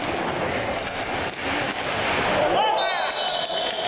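Live game sound from a bandy match on an indoor rink: players calling out, with scraping and knocks of skates, sticks and ball on the ice. A few sharp knocks come near the end.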